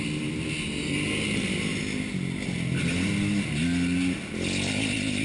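Motocross dirt-bike engines revving out on the track, the pitch climbing and dropping in steps as the riders work the throttle.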